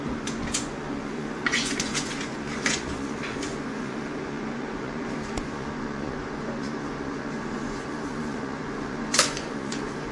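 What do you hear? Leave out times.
Steady low machine hum in a small room, like a fan or air conditioner, with frequent light clicks and taps scattered throughout.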